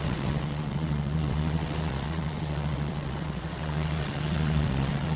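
Boat engine running steadily under way, an even low drone over a constant hiss.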